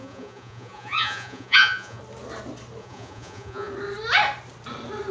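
Australian Shepherd puppies yipping: two short high yips about a second in, then a longer call near the end that starts low and rises sharply in pitch.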